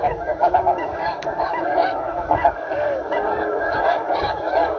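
A flock of geese honking and calling continuously, many overlapping calls at once.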